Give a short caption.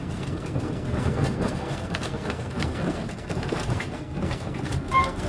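Steady rumble and clatter of a passenger coach rolling on the rails, with clicks from the wheels.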